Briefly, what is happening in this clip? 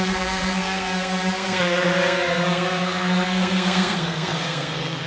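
Tenku multirotor delivery drone's propellers humming in a steady, even pitch.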